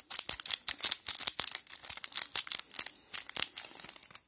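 Crinkling, crackling rustle of an Upper Deck Artifacts hockey card pack wrapper being handled and torn open as the cards are pulled out, in quick irregular crackles that die away near the end.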